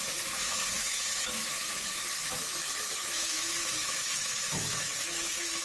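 Beef sizzling steadily as it fries in an aluminium pot, with a wooden spoon stirring and scraping through it now and then.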